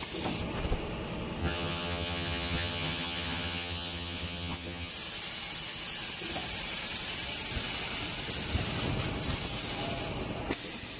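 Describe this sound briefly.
Vertical form-fill-seal packing machine running.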